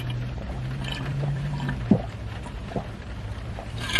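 Someone gulping ginger ale on ice from an insulated bottle: several soft swallows about a second apart, with a louder rush of liquid and ice near the end. A low steady hum sits underneath.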